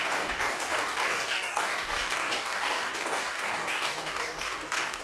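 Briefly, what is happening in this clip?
Audience clapping.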